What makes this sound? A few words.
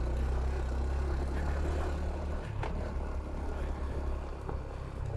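motorcycle engine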